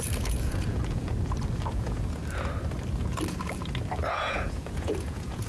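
Steady low rumble of wind and water around a small boat, with a few light clicks from handling and short breathy sounds, the clearest about four seconds in.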